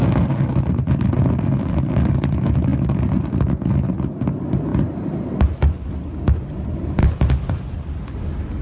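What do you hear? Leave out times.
Aerial firework shells bursting during a finale.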